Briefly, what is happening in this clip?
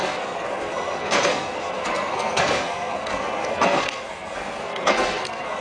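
KiHa 261 series diesel express train running at speed, heard from inside its lead car: a steady running rumble and engine drone.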